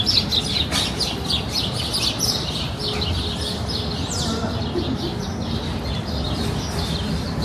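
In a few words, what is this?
bird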